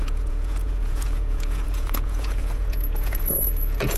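Steel chain on a timber truck's bunk stake clinking against the metal, with two sharp clinks near the end, over a steady low engine hum.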